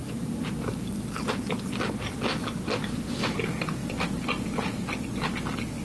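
Close-miked chewing of a mouthful of food, with irregular small crunches a few times a second.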